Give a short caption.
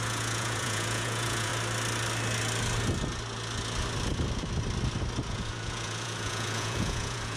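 2003 Trane XB1000 central air conditioner's outdoor condensing unit running: a steady electrical hum from the compressor under the whoosh of the condenser fan.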